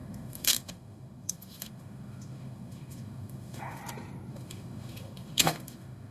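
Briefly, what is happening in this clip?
Close handling of a braided nylon fuel hose and tape: a few sharp crackles and clicks.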